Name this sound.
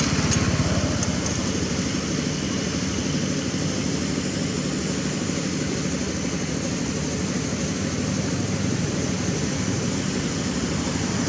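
road traffic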